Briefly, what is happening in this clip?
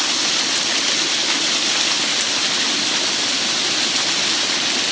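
Waterfall cascading down a rock face and splashing onto the stones below, a steady rushing hiss with no let-up. The flow is up after morning rain.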